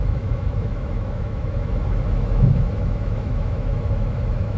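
Low, steady rumble inside a car's cabin as the car sits idling at a red light.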